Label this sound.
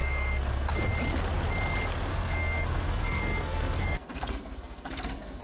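reversing alarm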